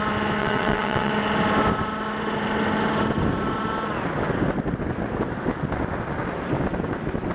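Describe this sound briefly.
RC plane's motor and propeller running in flight with wind rushing over the microphone.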